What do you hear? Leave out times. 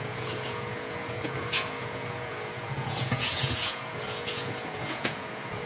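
Things being handled inside an open refrigerator freezer.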